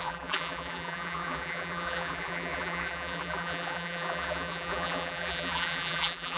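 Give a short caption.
Pressure-washer spray wand hissing steadily as it applies soft-wash chemical at low pressure.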